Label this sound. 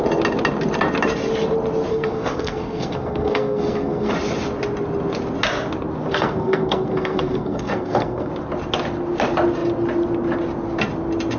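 car parts handling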